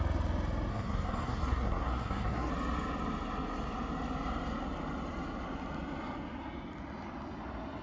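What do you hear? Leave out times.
V-22 Osprey tiltrotor flying past overhead: the deep, rapid beat of its two large proprotors over the whine of its Rolls-Royce AE 1107C turboshaft engines.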